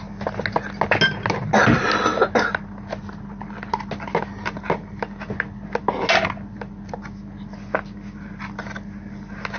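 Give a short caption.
Hands stirring and kneading sticky slime in a plastic tub: irregular clicks, knocks and handling noises.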